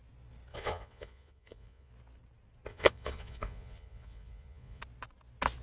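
Light handling clicks and taps of a small screwdriver and gloved hands against an aluminium laptop base, with a sharp click about three seconds in and another near the end, and a short rustle about a second in.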